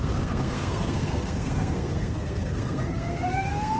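An emergency vehicle's siren wailing in slow sweeps, falling for about two and a half seconds and then rising again, over a steady low rumble of traffic.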